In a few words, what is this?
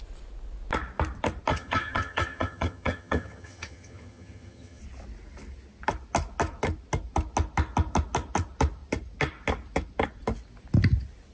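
wood knocking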